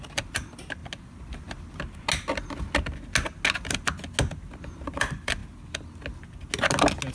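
Screwdriver tip clicking and tapping against the plastic door trim as the pin behind the inner door handle is pushed in and the handle pried out: a series of irregular sharp clicks, a few of them louder than the rest.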